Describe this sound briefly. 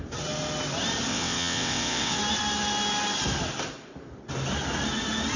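Power drill boring 3/16-inch holes through a T-Formex canoe hull.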